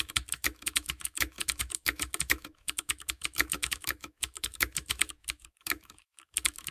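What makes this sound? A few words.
clicking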